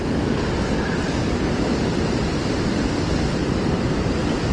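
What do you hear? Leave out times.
Steady rushing roar of churning whitewater from the spillway discharge, an even, unbroken wash of noise.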